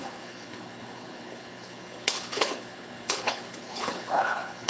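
A small cardboard box being cut open: a blade slits the packing tape and the flaps are pulled apart. Several sharp rips and crackles come from about two to four and a half seconds in, over a steady low hum.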